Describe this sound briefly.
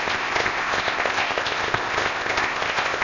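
Concert-hall audience applauding steadily.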